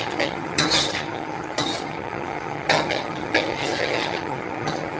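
Slotted metal spatula stirring a thin, watery gravy in a wok, scraping the pan with several sharp clinks of metal on metal over a steady low hiss.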